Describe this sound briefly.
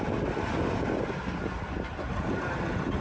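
Propane-fuelled Cat forklift running and moving, its engine noise mixed with frequent short knocks and rattles.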